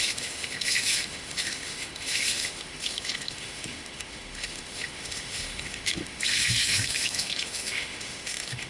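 Water poured from a plastic jug trickling and splashing over a sucker fish as it is rinsed by hand, coming in uneven spurts.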